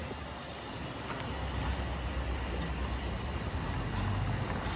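Street traffic, with vehicle engines running close by, growing louder about a second in and then holding steady.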